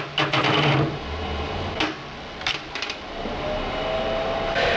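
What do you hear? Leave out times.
An old desktop computer's steel case and parts being struck and smashed while it runs: a series of sharp knocks and clattering.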